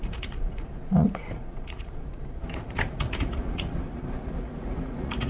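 Computer keyboard keys pressed in short runs of clicks, as modifier and arrow-key shortcuts are tapped repeatedly. A soft low thump comes about a second in.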